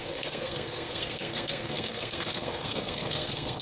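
Kitchen tap running in a steady stream into the sink, then shut off at the end.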